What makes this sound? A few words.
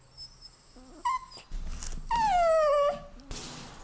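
dog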